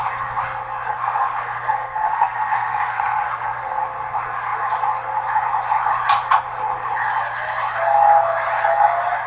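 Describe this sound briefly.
Class 201 'Hastings' diesel-electric multiple unit under way, heard from inside its rear cab: a steady engine hum and a slightly wavering whine over the continuous running noise of wheels on rail.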